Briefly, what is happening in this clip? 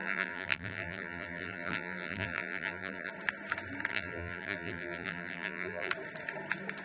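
Underwater ambience picked up by a GoPro in its dive housing: a steady hiss with frequent sharp clicks and crackles, and a few low rumbles.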